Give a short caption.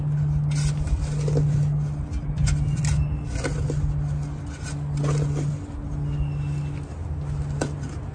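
Shovel blade digging into soil, with irregular scrapes and chops as it is driven in and levered out, deepening a planting hole.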